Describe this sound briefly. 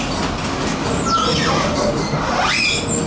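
Tram running along its rails: a steady motor hum under the rumble of the wheels, with clicks over rail joints.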